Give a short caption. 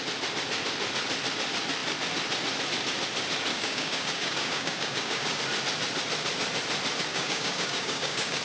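CPR 3716, a 2-8-0 steam locomotive, working hard with a train.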